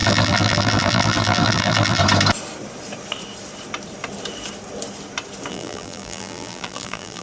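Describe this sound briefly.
Metal lathe running while turning down a stainless steel rod.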